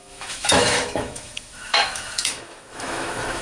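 A metal kettle knocking against the iron grate of a gas stove several times, then a gas burner lit and hissing steadily from about two and a half seconds in.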